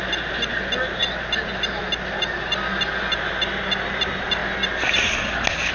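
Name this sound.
electrical hum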